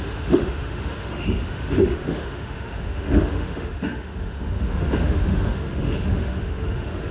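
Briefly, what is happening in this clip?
NYC subway shuttle train running along the track, heard from aboard: a steady low rumble of wheels on rail.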